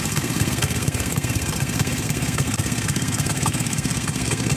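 2004 Kinetic Honda scooter's small two-stroke engine idling, heard at the silencer outlet as a rapid, even putter of exhaust pulses. The idle has been set high because the engine misfires on throttle, which the mechanic puts down to a wrong fuel-air mixture.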